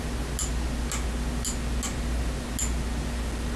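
Computer mouse clicking: about six faint, short clicks at uneven intervals over a low steady hum.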